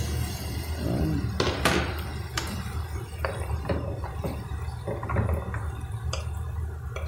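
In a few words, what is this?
frying food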